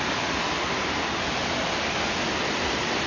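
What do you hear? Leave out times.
Lewis Falls pouring over its drop: a steady, unbroken rush of falling water.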